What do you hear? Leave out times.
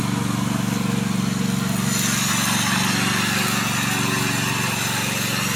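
Gasoline engine of a remote-controlled tracked brush mower running steadily as it mows through tall grass.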